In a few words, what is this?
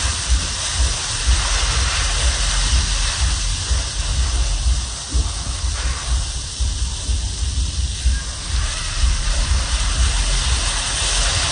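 hot blade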